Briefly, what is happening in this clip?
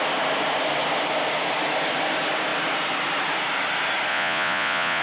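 MiG-21 jet fighter in flight, heard from inside the cockpit: a steady, unbroken rush of jet engine and airflow noise.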